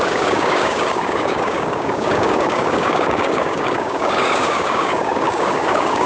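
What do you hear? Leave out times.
Steady rushing of wind and foaming water along the side of a moving ferry.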